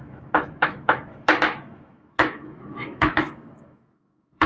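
Chalk writing on a blackboard: a string of sharp taps and short scrapes as letters are written, about two or three a second, with a brief pause about four seconds in before the strokes resume.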